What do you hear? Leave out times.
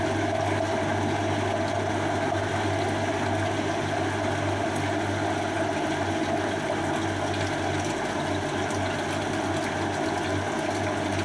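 Beko WTB741R2A front-loading washing machine on its Daily Quick cycle, its drum turning a full load of clothes with water sloshing over a steady motor hum.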